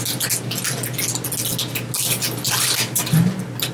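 A chips bag being handled and crinkled: an irregular run of crackling rustles that thins out near the end.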